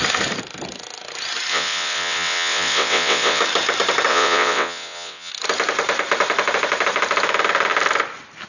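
Power drill driving screws into wood: a short run, then two longer runs of fast rattling over a steady motor whine, with a break about five seconds in.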